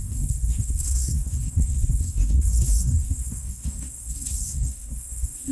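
Insects chirring steadily in a high band, swelling briefly every second or two, over a low rumble. A metal spoon faintly clinks against a plastic bowl of cooked apricots a few times.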